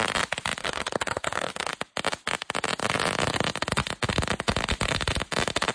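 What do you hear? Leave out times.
A string of Uber Thunderbomb firecrackers going off in a rapid, continuous chain of sharp bangs.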